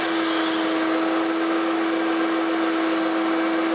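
Hoover Turbopower U1050 upright vacuum cleaner's 500-watt motor running at full speed, a loud, steady whine, drawing air through the hose and all-purpose nozzle.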